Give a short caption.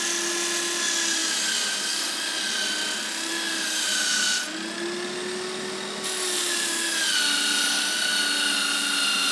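Disc sander running.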